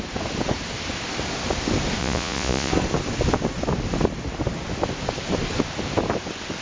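Gusty wind buffeting the microphone in irregular low thumps, over the rolling rumble of a passenger train moving away.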